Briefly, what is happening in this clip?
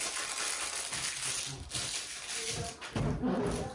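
Plastic film crinkling and tearing as imitation crab sticks are peeled out of their wrappers.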